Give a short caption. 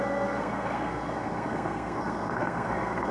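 Steady drone of a ship's machinery at sea.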